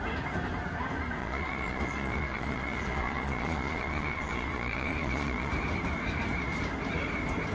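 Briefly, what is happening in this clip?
Keisei 3400-series electric train running on the line, heard from the driver's cab.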